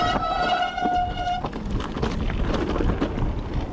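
Mountain bike disc brake squealing: one steady high tone for about a second and a half that cuts off suddenly, over the rumble of tyres on the trail and wind on the microphone.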